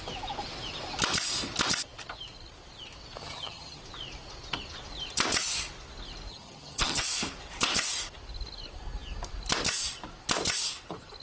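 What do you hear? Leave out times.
Pneumatic brad nailer firing nails into bamboo lattice strips: about a dozen sharp shots at irregular intervals, in pairs and singles.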